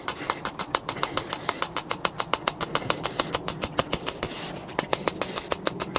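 Hammer blows on a steel earth rod driving it into the ground, a fast even run of sharp metallic strikes about seven a second, with a short break a little past halfway.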